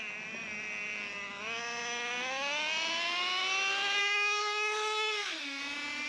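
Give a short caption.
Traxxas Revo 3.3's two-stroke nitro engine, new and being broken in, running loud.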